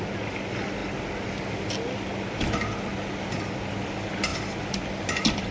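Construction-site noise: a steady machine hum with a few scattered sharp knocks and clinks, the loudest about five and a half seconds in.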